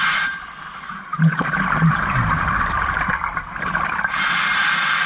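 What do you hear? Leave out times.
A scuba diver breathing through an open-circuit regulator underwater.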